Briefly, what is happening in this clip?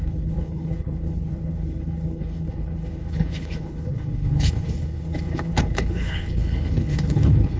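Car engine idling, a steady low hum heard from inside the cabin.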